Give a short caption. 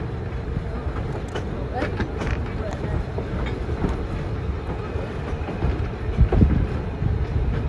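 Passenger carriage of a steam-hauled heritage train rolling along the track: a steady low rumble, with irregular clicks and knocks from the wheels on the rails. It is heard from an open carriage window.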